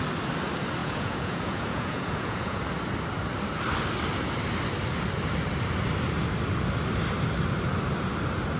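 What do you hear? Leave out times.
Steady ocean surf mixed with wind noise: an even wash of noise with no distinct calls or voices.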